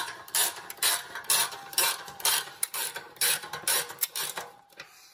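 Hand socket ratchet on a long extension clicking in repeated strokes, about two a second, as a tow bar mounting bolt is wound in; the strokes stop near the end.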